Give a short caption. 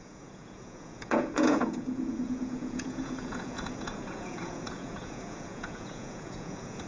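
Metal clinks from a wrench and an outboard motor's propeller being handled.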